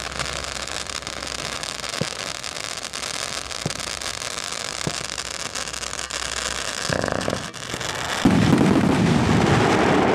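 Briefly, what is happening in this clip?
Primed Pyrotechnics Molotov Cocktail mine firework: a fountain of sparks hissing and crackling steadily.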